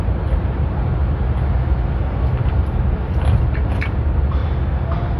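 Steady low rumble of outdoor background noise, with a few faint ticks about three and three and a half seconds in.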